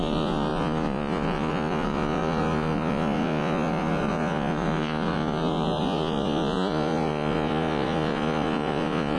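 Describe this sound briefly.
JCB 3DX backhoe loader's diesel engine running at a steady pitch, heard close up.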